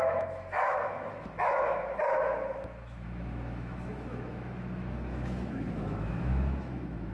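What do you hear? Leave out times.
A dog barking excitedly while running.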